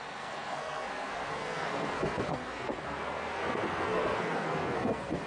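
Floodwater of the swollen Swat River rushing steadily, with a few short knocks about halfway through and again near the end.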